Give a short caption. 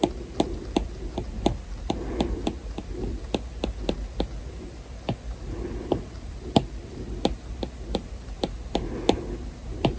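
Apple Pencil tip tapping on the iPad's glass screen.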